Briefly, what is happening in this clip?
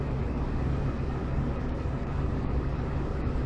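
Steady low machine hum under an even rushing noise, unchanging throughout.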